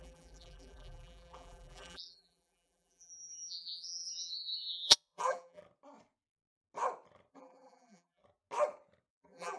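Doberman pinscher barking: four loud barks in the second half, the first about five seconds in and then every second or two.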